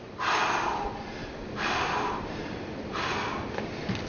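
A person breathing hard after exercise, catching their breath with three heavy exhalations about a second and a half apart.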